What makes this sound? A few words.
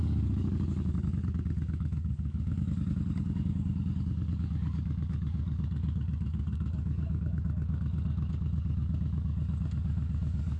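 motorcycle engine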